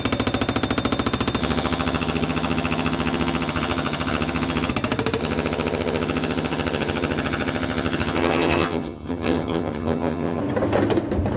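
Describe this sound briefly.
Epiroc (Atlas Copco) MB 1000 hydraulic breaker on an excavator hammering rock.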